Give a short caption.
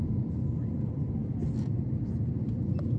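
Steady low rumble of jet engines and rushing airflow heard inside an airliner cabin in flight.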